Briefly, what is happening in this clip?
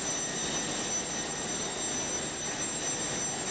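Full-servo adult diaper pull-up pant making machine running at production speed: a loud, steady, dense mechanical din with two high, steady whines over it.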